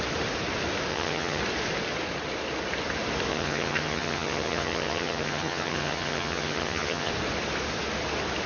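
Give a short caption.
Heavy rain falling steadily, with water pouring off a roof edge and splashing onto wet surfaces.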